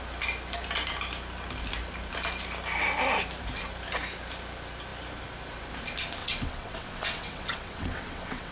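Steady low hum of a home-video camcorder's sound track, with faint, scattered light scrapes and clicks.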